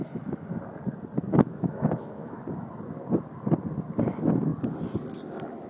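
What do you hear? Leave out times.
Wind buffeting a phone's microphone in uneven gusts.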